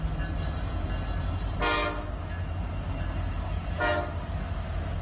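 Several Norfolk Southern diesel locomotives passing close by under power, with a steady heavy low engine rumble. A locomotive horn sounds two short blasts about two seconds apart, a little before the middle and again near the end.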